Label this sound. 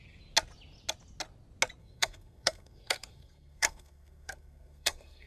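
wood knocking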